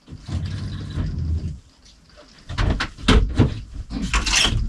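Muffled bumps and rustling of someone moving about behind a closed door, with a cluster of sharp clicks and knocks about three seconds in.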